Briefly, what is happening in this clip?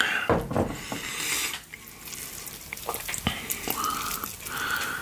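Close-miked gulping of water from a glass mug, with clinks of the glass and wet mouth sounds.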